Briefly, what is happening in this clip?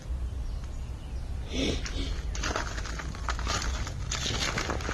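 Footsteps crunching on loose gravel, in irregular bursts as the person walks.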